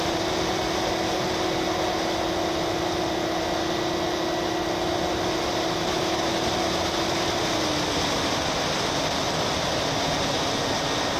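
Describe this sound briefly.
Twin-engine FPV model airplane's motors and propellers droning in flight, with a steady whine over wind rush.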